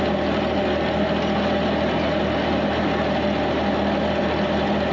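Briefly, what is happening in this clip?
1948 Ford 8N tractor's four-cylinder engine running steadily, driving a PTO finish mower.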